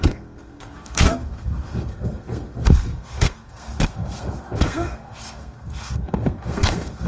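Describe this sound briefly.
Punches and blows landing in a hand-to-hand fight: about ten sharp thuds and smacks at irregular intervals, a few of them much louder than the rest.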